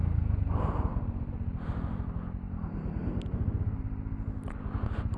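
Motorcycle engine running on off-road track, a steady rapid low pulsing, with a couple of short sharp clicks a little past the middle.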